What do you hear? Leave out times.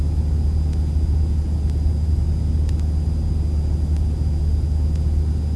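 Cessna 172's four-cylinder piston engine and propeller droning steadily in flight, heard from inside the cabin, with a faint steady high whine over it.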